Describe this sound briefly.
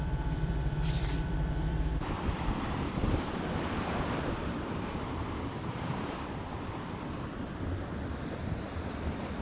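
Wind on the microphone and water rushing along a sailboat's hull as it moves over calm water.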